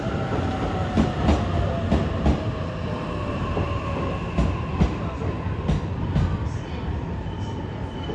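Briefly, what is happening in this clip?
E233 series 3000 electric commuter train pulling into a platform, its wheels clacking over the rail joints.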